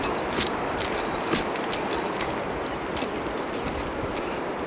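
A long wooden pestle pounds grain in a stone mortar set in the ground: two sharp knocks about a second apart. After that come only faint small clicks and rustles as the grain is worked by hand.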